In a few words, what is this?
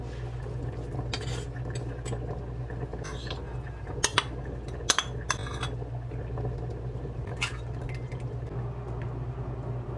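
spoon and pot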